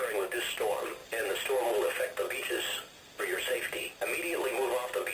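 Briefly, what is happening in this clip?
A voice reading a National Weather Service weather radio broadcast, heard through a small radio speaker with a thin, narrow sound.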